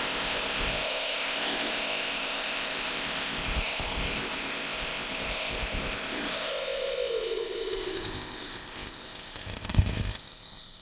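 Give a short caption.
DeWalt angle grinder with a grinding wheel, grinding a flat landing (root face) onto the bevelled knife edge of a steel plate: a steady motor whine with a loud grinding hiss.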